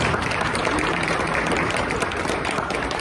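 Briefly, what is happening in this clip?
The last held chord of three grand pianos dies away.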